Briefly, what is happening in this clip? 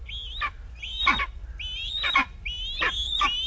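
Eastern imperial eagle calling.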